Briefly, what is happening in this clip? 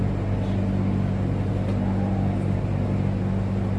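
Steady low electrical hum, with a few light clicks and taps from small parts and a screwdriver being handled.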